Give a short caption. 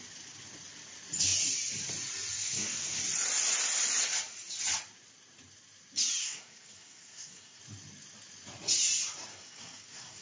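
Automatic carton sealing machine working.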